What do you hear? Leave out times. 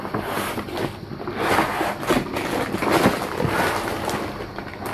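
Cardboard laptop box being opened and handled: flaps scraping and rubbing.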